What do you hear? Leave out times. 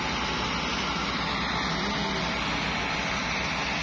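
Massey Ferguson 385 tractors' diesel engines running steadily under heavy load, straining to tow a trolley of sugarcane that is stuck fast.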